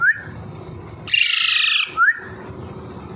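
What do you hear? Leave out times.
Baby parakeet calling.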